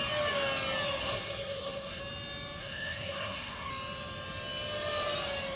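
High-pitched whine of 64mm electric ducted fans in radio-controlled F-18 model jets flying in formation. It swells twice as the jets pass close, once near the start and again near the end, and the pitch drops a little with each pass.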